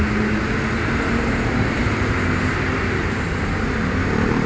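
Toyota Rush engine idling steadily while the automatic transmission is shifted through its gears to circulate freshly added transmission fluid.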